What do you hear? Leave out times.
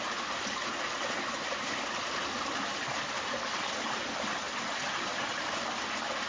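Water running down a narrow, partly frozen waterfall in a rock cleft into a mountain stream, a steady, even rush.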